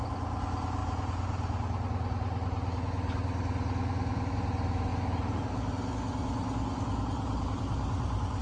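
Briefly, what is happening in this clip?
Mudcat horizontal dredge's engine running steadily under load.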